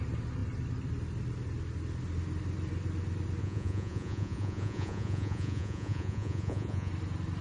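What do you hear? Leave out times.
Heavy-equipment diesel engine running steadily.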